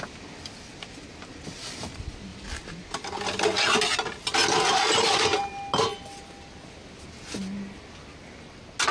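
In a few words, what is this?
handled objects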